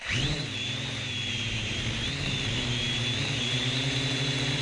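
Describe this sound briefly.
Syma X1 quadcopter's four small electric motors and propellers, heard up close from a camera strapped on top of it.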